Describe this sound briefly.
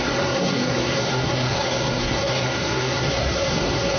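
Steady cockpit noise of a KC-135R Stratotanker on the ground: its four CFM56 (F108) turbofan engines running with a constant whine over an even rushing hiss of air.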